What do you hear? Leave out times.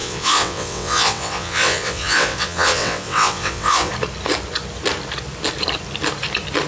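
Close-miked chewing of spicy papaya salad with raw vegetables: irregular crisp crunches and wet chewing.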